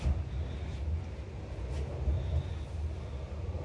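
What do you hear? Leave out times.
MTR Kwun Tong line C-Train heard from inside the car as it pulls out of a station: a steady low rumble of the running train.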